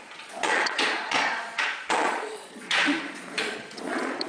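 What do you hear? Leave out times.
Havanese puppies scuffling and tumbling on a hardwood floor among plush toys: a run of irregular short thumps and rustles.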